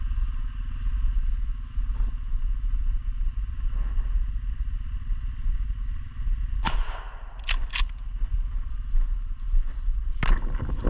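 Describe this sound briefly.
A steady low rumble runs throughout.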